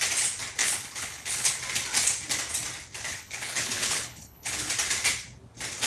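A plastic 3x3 speedcube being turned fast in a timed solve: a continuous rapid clatter of layer turns, broken by a few brief pauses in the second half.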